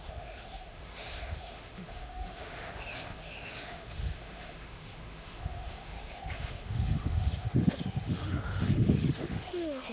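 Outdoor ambience with a few short bird chirps and a steady faint hum. A louder stretch of low, irregular rumbling noise runs through the last three seconds.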